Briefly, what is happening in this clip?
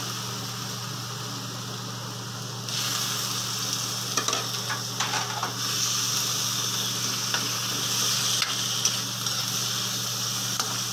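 Pieces of pork frying in hot oil in a wok, sizzling steadily, with a spatula scraping and clicking against the pan as they are stirred. The sound starts abruptly a moment in.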